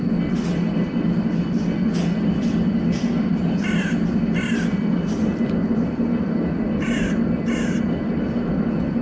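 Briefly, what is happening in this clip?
Crows cawing repeatedly, in short harsh calls that come in clusters, over a steady low hum.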